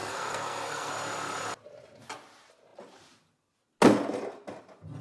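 Corded reciprocating saw running steadily as it cuts through a bolt holding the steering column mount to the dash, stopping about two seconds in. A single loud, sharp metal clank about four seconds in, followed by a few lighter knocks.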